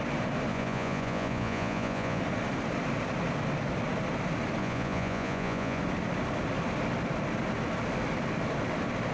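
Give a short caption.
Steady, loud rushing noise of engine-driven rescue equipment running at a crash scene, with no distinct beat.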